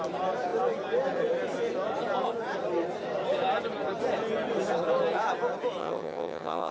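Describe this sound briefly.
The din of a beit midrash (yeshiva study hall): many men studying Torah aloud at once, their voices overlapping into a steady babble in which no single speaker stands out.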